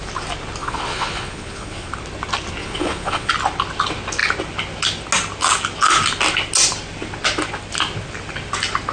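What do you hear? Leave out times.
A person chewing and crunching food close to the microphone: irregular crisp crunches and mouth clicks.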